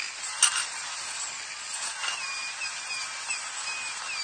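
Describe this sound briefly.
Angle grinder grinding weld seams on a sheet-steel mould, its sound sped up with the fast-forwarded footage so it comes through as a thin, high whine.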